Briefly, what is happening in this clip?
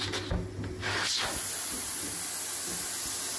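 Aluminium stovetop pressure cooker releasing steam through its vent with the whistle weight lifted, a loud, steady hiss.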